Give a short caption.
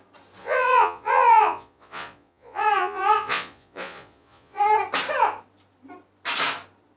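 Baby laughing and babbling in a series of short, high-pitched bursts.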